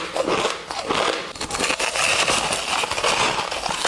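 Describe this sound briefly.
A block of compacted crushed ice being bitten and chewed: a steady stream of crunching and crackling.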